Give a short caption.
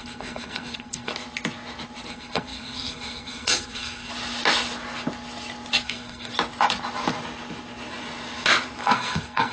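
Bone folder and hands rubbing along a folded cardstock card to crease it: soft paper rubbing with scattered light taps and a few sharp clicks, over a faint steady hum.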